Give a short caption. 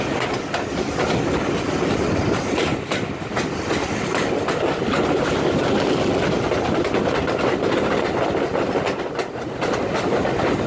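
Heritage railway train running along the line: a steady rumble with frequent clicks from the wheels on the rails.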